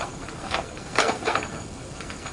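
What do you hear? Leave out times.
Sheets of paper being handled and shifted on a table.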